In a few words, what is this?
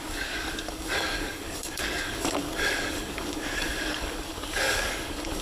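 breathing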